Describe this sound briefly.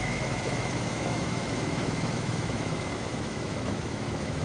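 Road traffic passing on a muddy, waterlogged road.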